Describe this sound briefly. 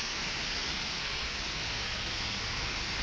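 Heavy tropical downpour: a steady, even hiss of rain pouring down.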